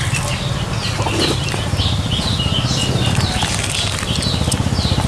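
Small birds chirping: short, high, falling chirps about three times a second, over a low steady hum.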